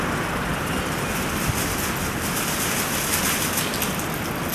Windy but not stormy.
Tech Note : Ambeo Smart Headset binaural → iPhone, listen with headphones.